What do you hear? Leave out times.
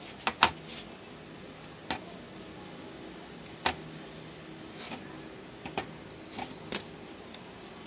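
Steady low hum, with scattered sharp clicks and light taps at irregular intervals.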